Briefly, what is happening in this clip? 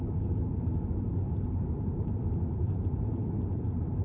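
Car driving at road speed, heard from inside the cabin.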